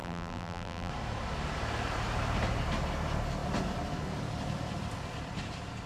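A vehicle's low, steady rumble, swelling to its loudest about two and a half seconds in and then easing off.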